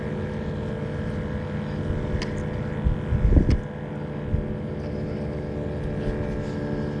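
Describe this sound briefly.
Suzuki outboard motor idling with a steady hum.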